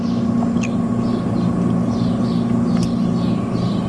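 Outdoor ambience: an animal calling in a steady run of high, falling chirps about twice a second, over a constant low hum.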